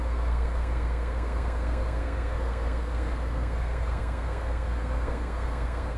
Taipei Metro Brown Line
from Songshan Airport Station to Xihu Station, Sony PCM D50 + Soundman OKM II